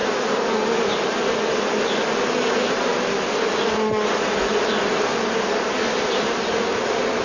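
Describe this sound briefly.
Steady hum of many honeybees buzzing.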